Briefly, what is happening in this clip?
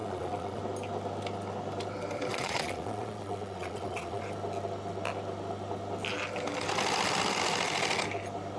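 Mona sewing machine running in four short bursts of stitching.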